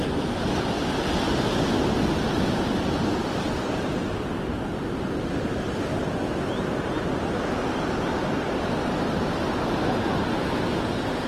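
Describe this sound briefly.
Surf rolling and breaking on the shore as a continuous wash of noise, with wind buffeting the microphone.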